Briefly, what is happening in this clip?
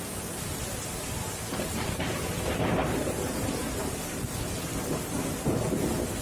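Heavy rain falling steadily.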